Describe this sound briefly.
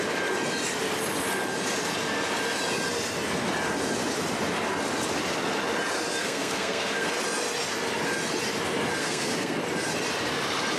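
Double-stack container well cars of a freight train rolling past at close range, making a steady noise of steel wheels on rail. A thin wheel squeal comes and goes over it.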